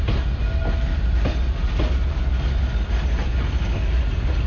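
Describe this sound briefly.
Freight train of boxcars rolling slowly past close by: a steady, loud rumble of steel wheels on rail, with frequent clicks as the wheels cross rail joints and a few faint, brief wheel squeals.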